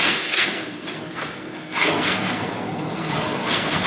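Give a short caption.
Cardboard box being opened by hand: packing tape cut with a blade and the flaps pulled apart, with scattered knocks and rustles of the cardboard.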